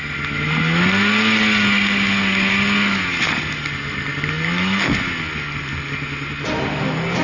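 Snowmobile engine running under varying throttle, its pitch climbing, holding, then dropping and climbing again, over a rush of wind and snow. Two sharp clicks cut through, the second louder, about two-thirds of the way in.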